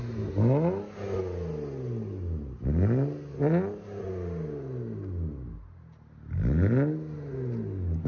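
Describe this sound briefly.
Honda Accord 3.0L V6 through a single 2.5-inch exhaust with a Dynomax Race Bullet in place of the factory resonators, revved hard in sharp throttle blips, each rising and falling back.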